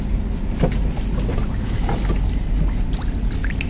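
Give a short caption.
Steady low rumble of a small engine running on the boat.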